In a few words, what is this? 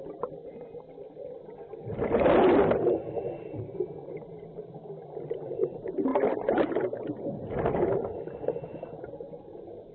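scuba bubbles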